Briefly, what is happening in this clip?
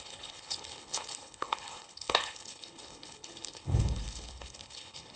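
Egg, bread-crumb and cornflake batter sizzling in hot oil in a non-stick frying pan as it is poured in and spread, the hiss slowly fading.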